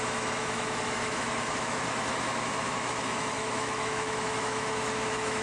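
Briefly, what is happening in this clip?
Claas Lexion combine harvester running.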